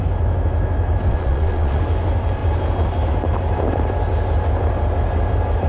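Diesel locomotives running in a rail yard, a steady low rumble, with a couple of faint knocks near the middle.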